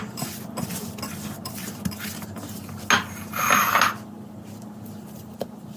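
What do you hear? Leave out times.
Light clinks and knocks of glass and ceramic kitchenware being handled, with hands working a soft yeast dough.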